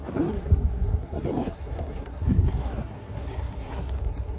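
Steady low rumble of background noise, with the rustle and scrape of a zippered fabric first-aid bag being unzipped and opened.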